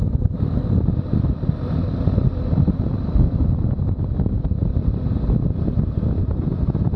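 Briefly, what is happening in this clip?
Steady wind rumble on the microphone of a motorcycle riding at cruising speed, a BMW R1200GS boxer twin, with engine and road noise mixed in beneath it.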